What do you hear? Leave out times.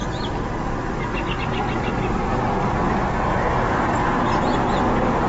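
Birds chirping in short, high calls and brief trills scattered throughout, over a steady background hum of traffic.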